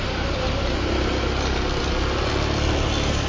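A moving road vehicle's engine running steadily, with road and wind noise over it. A faint steady tone comes in about half a second in.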